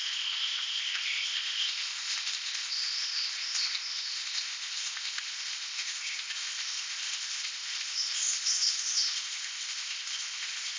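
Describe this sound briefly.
Steady light rain falling, with scattered raindrops ticking and dripping.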